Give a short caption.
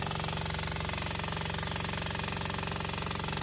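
VEVOR 2200 W electric demolition jackhammer breaking up a concrete slab, a loud rapid pounding.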